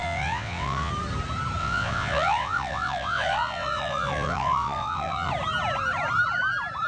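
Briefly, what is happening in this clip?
Police sirens on a passing motorcycle escort, several at once.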